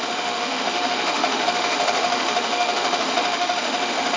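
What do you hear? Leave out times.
Stationary scroll saw running, its reciprocating blade cutting through thick yellow birch hardwood with a steady buzzing rattle.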